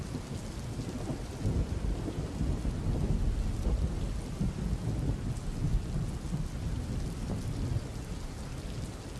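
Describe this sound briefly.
Steady rain with low rolling thunder.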